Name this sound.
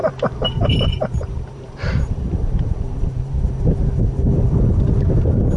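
wind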